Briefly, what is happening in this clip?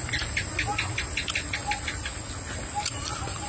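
Outdoor rural background.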